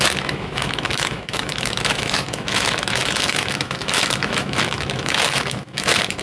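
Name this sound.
plastic bag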